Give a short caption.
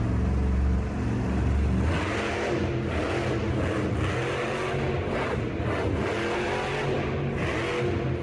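Monster truck's supercharged V8 revving up and down in repeated surges as the truck spins donuts in the dirt.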